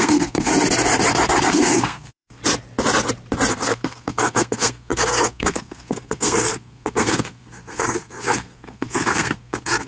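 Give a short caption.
Felt-tip marker scratching across paper in quick back-and-forth colouring strokes, coming in runs with a few short pauses between them.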